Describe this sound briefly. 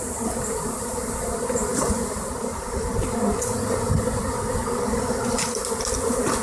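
Honey bee swarm in flight, a steady buzz of many bees as the swarm moves into a hollow tree, with a few brief clicks.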